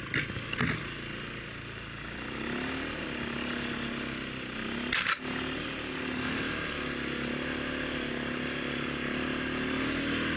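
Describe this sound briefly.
Four-stroke single-cylinder dirt bike engine on a Timbersled snowbike running under load through deep snow, its pitch rising and falling with the throttle.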